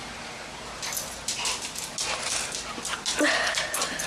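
A dog whimpering briefly near the end, after a run of light clicks and scuffs.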